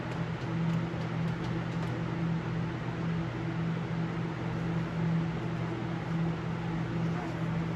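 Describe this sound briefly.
Steady drone of cleanroom air handling: an even rush of air under a low hum held at two or three steady pitches.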